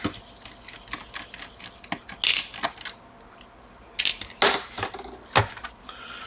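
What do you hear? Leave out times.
Small clicks and taps of a screwdriver and loose screws on a laptop's plastic bottom case as its screws are taken out.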